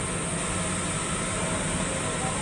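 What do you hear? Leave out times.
Circular knitting machines running, a loud, steady mechanical whir with a strong even hiss.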